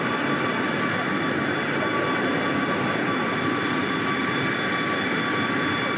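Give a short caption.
Jet aircraft turbine running steadily: an even rushing roar with a steady high whine on several pitches, unchanging throughout.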